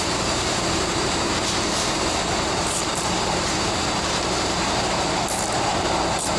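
A steady mechanical hum runs under a few sharp clicks of a hand tool on plastic engine-bay fasteners, the clicks coming about two and a half seconds in and again near the end.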